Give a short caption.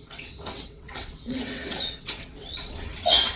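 A sled dog eating from a metal bowl, with quick crunching and clicking chews, over repeated short, high-pitched dog whines.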